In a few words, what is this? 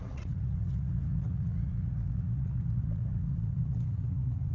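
boat motor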